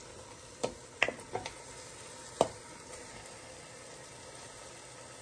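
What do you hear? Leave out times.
Pieces of beef trotter dropped by hand into a pressure cooker of hot, sizzling spice paste.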